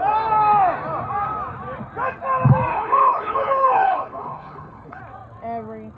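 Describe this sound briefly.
A flock of geese honking, many calls overlapping.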